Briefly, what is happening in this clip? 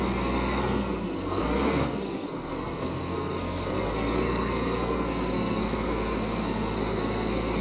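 Heavy machinery engines running steadily, broken by three brief dips where the sound changes from one machine to the next.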